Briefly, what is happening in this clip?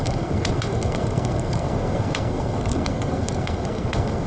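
Wood fire crackling in a fireplace: irregular sharp pops and snaps.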